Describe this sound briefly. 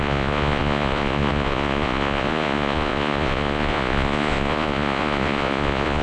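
Steady rushing noise of a mountain creek mixed with wind buffeting the microphone.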